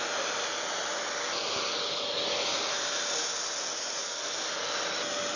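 Vacuum cleaner running steadily with a faint whine, its nozzle sucking dust out of the inside of an opened laptop; the hiss of the airflow shifts in the middle as the nozzle moves.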